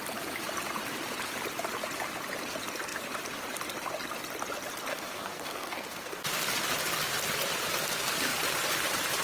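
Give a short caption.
Small forest stream trickling through grass and fallen branches.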